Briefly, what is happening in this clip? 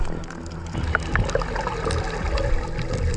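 Underwater sound of water moving and gurgling around the camera, a low rumble with many scattered sharp clicks.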